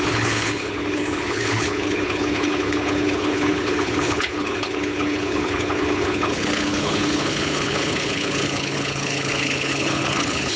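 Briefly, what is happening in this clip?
Wood lathe running while a turning gouge cuts the inside of a small cherry bowl: a steady scraping, shaving hiss from the tool over the lathe motor's low hum.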